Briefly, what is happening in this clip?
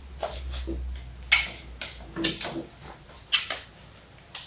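A handful of light plastic clicks and knocks as the dust canister is twisted off a Milwaukee ROS 150 E-2 random orbital sander and the sander is handled.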